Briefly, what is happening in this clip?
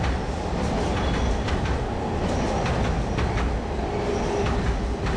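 JR Kyushu 821 series electric train starting off from a station platform.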